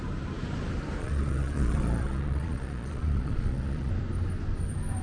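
Street traffic: the steady low rumble of passing vehicles' engines and tyres, swelling briefly about two seconds in.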